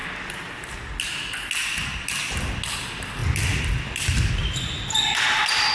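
Table tennis rally: the celluloid ball clicks sharply on the rackets and table about twice a second. Players' shoes thud on the hall floor in the middle and again near the end, over a noisy, echoing hall background.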